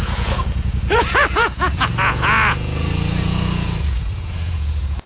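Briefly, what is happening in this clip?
Side-by-side UTV engine running low and steady as it crawls down a rock ledge.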